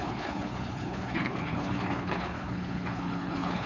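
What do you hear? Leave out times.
Diesel engine of a heavy demolition excavator running steadily under load, with scattered cracks and knocks of reinforced concrete being crushed by its demolition shear.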